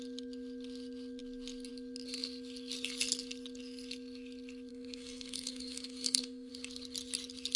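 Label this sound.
sound bath instruments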